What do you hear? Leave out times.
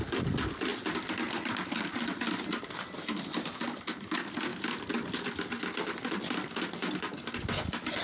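Several 45-day-old lambs sucking milk from the rubber teats of a plastic multi-teat bucket feeder: a fast, continuous patter of sucking clicks.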